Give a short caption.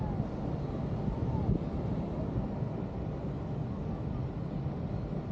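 Steady rush of beach surf and wind on the microphone.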